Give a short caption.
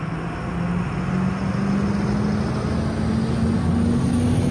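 Kockum Sonics Delta 4 fire-alarm siren starting up with a slowly rising sound.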